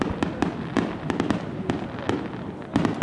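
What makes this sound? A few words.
fireworks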